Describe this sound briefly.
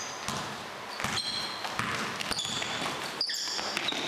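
Basketball being dribbled and bounced on a gym floor, with short high sneaker squeaks from players cutting and stopping, echoing in a large hall.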